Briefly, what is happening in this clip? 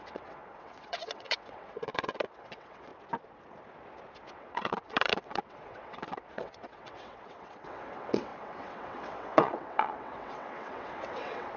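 Clusters of sharp wooden knocks at intervals, with pauses between: the parts of a green-wood shave horse being knocked together during assembly.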